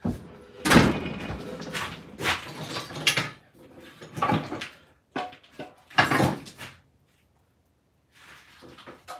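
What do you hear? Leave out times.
Irregular knocks and clatter in a small wooden workshop: footsteps on a plank floor, things being handled and a door being shut, with a few indistinct vocal sounds.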